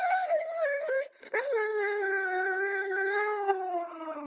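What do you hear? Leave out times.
Siberian husky howling in three calls. The first is short and higher.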